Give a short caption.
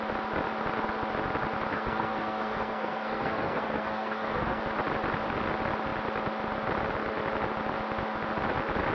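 Onboard sound of a radio-controlled ASW28 glider model in powered flight: its motor and propeller running with a steady hum under a constant rush of wind across the microphone.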